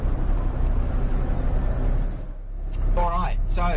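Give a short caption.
Engine of a large four-wheel-drive off-road tour bus idling.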